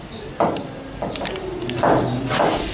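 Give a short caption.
Chef's knife cutting carrot on a plastic cutting board: a few separate knife strikes with pauses between them.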